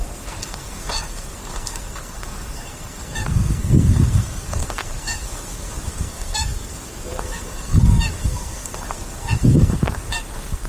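Birds, likely geese, giving short honking calls over and over. A few louder low rumbles come about three and a half, eight and nine and a half seconds in.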